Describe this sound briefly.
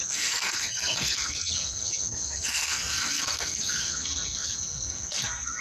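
Metal shovel scraping and knocking into a loose pile of biochar and sawdust as the two are turned and mixed, in short irregular strokes.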